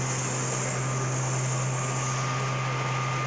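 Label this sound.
electric outboard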